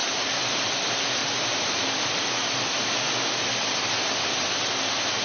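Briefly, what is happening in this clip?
Steady rushing, churning water on an Intamin river rapids ride, with white water foaming at the base of the lift's big spiral water screws. A faint steady hum runs underneath.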